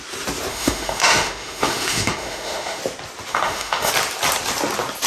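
Paper wrapper rustling as it is unrolled from a rolled diamond painting canvas, and small plastic bags of drills crinkling as they are handled, with irregular taps and knocks. The loudest is a sharp click about a second in.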